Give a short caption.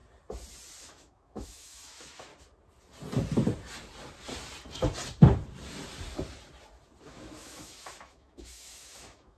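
Scattered knocks and rubbing as peel-and-stick wallpaper is worked and smoothed onto a wall.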